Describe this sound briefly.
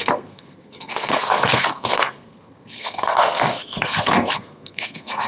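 Paper rustling as the pages of a thin paperback picture book are opened and turned by hand, in about five short bursts of crinkling and sliding.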